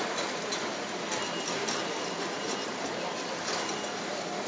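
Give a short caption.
Supermarket hall background noise: a steady din with frequent small clinks and rattles, and a couple of faint short beeps.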